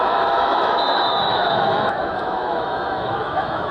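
Stadium crowd at a college football game: a steady hubbub of many voices. A thin, high steady tone sounds for about a second, starting about a second in.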